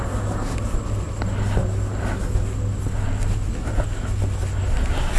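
Microfibre cloth rubbing and wiping over a motorcycle's chrome frame and rear shock mount, with a few small ticks, over a low steady rumble.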